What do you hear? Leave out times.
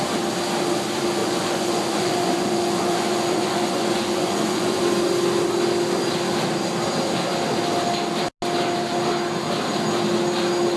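Dust-extraction web cleaner on a corrugated-board line running at full production speed: a loud, steady rush of suction air through its extraction hoses.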